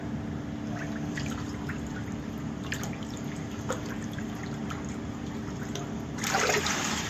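Water dripping and splashing in a hydrographic dipping tank, with scattered small drips. About six and a half seconds in comes a louder rush of pouring water lasting about two seconds.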